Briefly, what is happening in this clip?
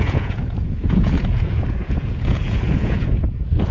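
Mountain bike riding down dirt singletrack: wind buffeting the camera's microphone and tyres rolling over the dirt, with frequent small knocks and rattles from the bike.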